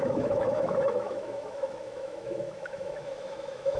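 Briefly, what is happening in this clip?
Scuba regulator underwater, a diver's breathing.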